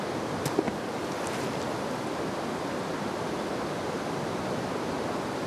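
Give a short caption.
Steady rush of river water running over a rocky riffle.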